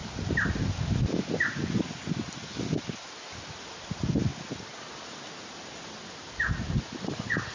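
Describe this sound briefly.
Hiker's footsteps on a sandy, rocky bush track.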